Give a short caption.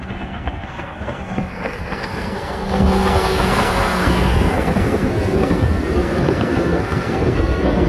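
Outboard engine of a 2017 Hurricane 187 deck boat running at speed as the boat passes close by.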